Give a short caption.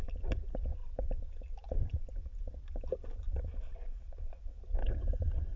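Water gurgling and sloshing heard from a camera dipped underwater, over a steady low rumble.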